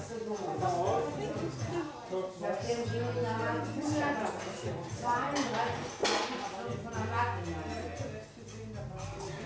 Rüttenscheid, Essen, Deutschland - ampütte
ampütte, rüttenscheider str. 42, 45128 essen
17 May 2010, 22:42